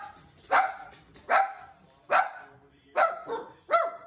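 Cavalier King Charles spaniel barking over and over in alarm, about one bark every 0.8 seconds, six barks in all. The dogs are scared of their owner dressed up as a dog.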